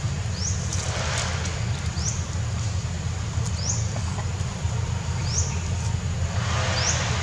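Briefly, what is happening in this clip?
Leaves and thin branches rustling in short bursts as a young macaque climbs and shakes a small tree, with two sharp ticks between them.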